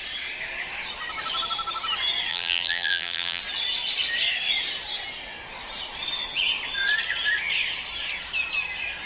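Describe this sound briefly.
A chorus of many forest birds chirping and whistling over one another.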